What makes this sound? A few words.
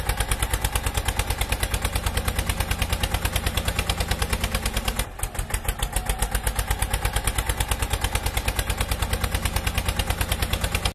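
tractor engine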